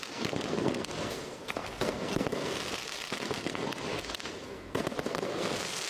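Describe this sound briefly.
Dragon Shaman 500 g, 25-shot fan cake firework firing.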